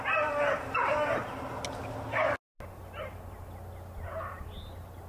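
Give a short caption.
A pack of beagles baying in repeated drawn-out bawls while running a rabbit.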